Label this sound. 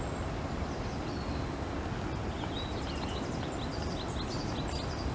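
bird ambience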